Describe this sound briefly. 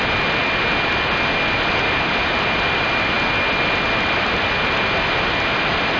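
NOAA-19 weather satellite APT signal heard through a radio receiver: a steady high tone, the image subcarrier, buried in loud even static hiss.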